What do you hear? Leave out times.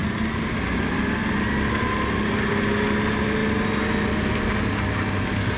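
ATV engine running at a steady road speed, with tyre and wind noise on the camera microphone.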